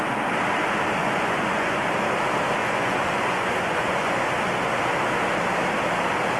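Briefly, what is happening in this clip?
Boeing 727 flight-deck noise in cruise: a steady, even rush of air and engine noise, with faint steady tones running under it.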